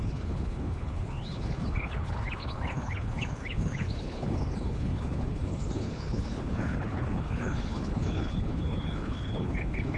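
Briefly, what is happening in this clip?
Small birds chirping on and off, with short quick series of notes and scattered high chirps, over a steady low background noise.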